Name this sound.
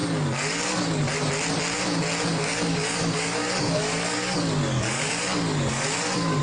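car engine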